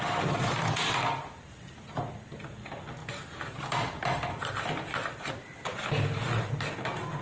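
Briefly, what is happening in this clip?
Irregular clicks, taps and rustling of hand work on electrical wiring: a green-yellow earth wire being drawn through PVC conduit and fastened into terminals with a screwdriver.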